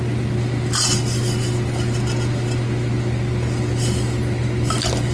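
Handling noise from a bisque-fired ceramic mug and a paintbrush: a short scrape about half a second in and a sharp light click near the end, over a steady low hum.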